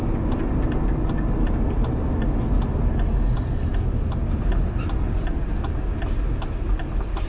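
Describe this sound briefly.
Steady engine and tyre rumble from inside a moving car's cabin.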